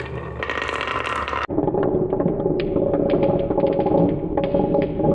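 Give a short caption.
Glass marbles rolling and clattering down a wooden marble run, knocking against wooden pegs and each other in a fast, irregular run of clicks.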